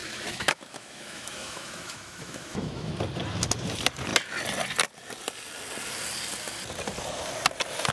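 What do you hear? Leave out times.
Skateboard wheels rolling on concrete, broken by several sharp clacks of the tail popping and the board landing.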